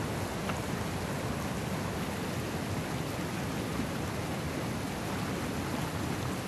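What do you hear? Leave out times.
Small river flowing, a steady even rush of water.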